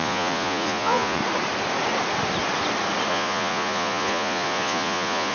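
Steady outdoor ambient hiss at a pond's edge, with a few faint, brief chirps.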